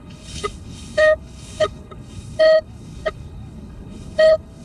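Minelab Equinox metal detector giving target tones as its coil is swept over the ground: three short beeps at one mid pitch about a second and a half apart, with shorter blips between them, over a faint steady threshold tone. The signals mark a deeper target, a wheat cent, beside a freshly dug hole.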